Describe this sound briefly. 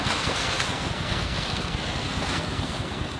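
Loud, steady wind buffeting the microphone over the rush of waves and water, recorded aboard a boat under way on open sea.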